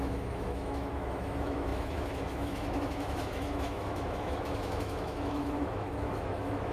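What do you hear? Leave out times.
A city bus driving, heard from inside the passenger cabin: a steady low engine and road rumble with rattles from the fittings.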